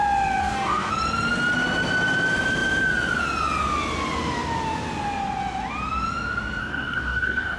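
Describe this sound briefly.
Fire engine siren on a slow wail: each cycle rises quickly, holds briefly.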